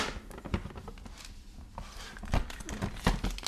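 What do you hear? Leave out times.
Hard plastic SGC graded-card slabs being handled and shifted in stacks: scattered plastic-on-plastic clacks and knocks.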